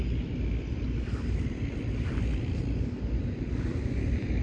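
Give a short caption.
Wind buffeting the microphone: an uneven low rumble with a few faint soft swishes.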